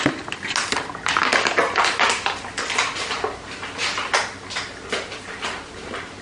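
Coffee draining through the paper filter of a Chemex and dripping into the glass carafe: irregular sharp ticks and small drips, quick and close together at first and then further apart.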